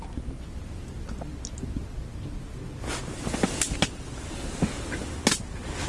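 Rustling and several sharp clicks from hands handling small fishing gear, starting about two and a half seconds in, over a low steady rumble.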